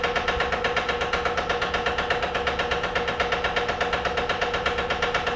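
Vacuum pump of a neon processing manifold running steadily with a fast, even chugging and a steady hum, drawing down the vacuum on the glass tube.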